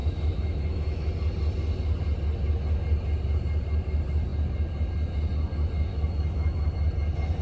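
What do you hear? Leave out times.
Union Pacific diesel locomotives, among them the Rio Grande heritage SD70ACe No. 1989, rumbling steadily as they roll slowly past.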